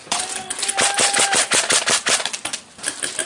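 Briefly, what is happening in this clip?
Airsoft guns firing in rapid automatic bursts.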